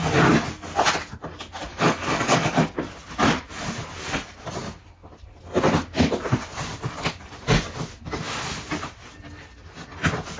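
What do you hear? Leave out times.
Heavy metal frame pieces being unpacked and handled: irregular rustling of packaging with scattered knocks and clicks.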